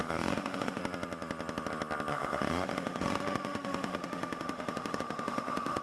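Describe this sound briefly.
Old Sears two-stroke chainsaw catching and running, its engine speed repeatedly dropping and rising again as the throttle is blipped.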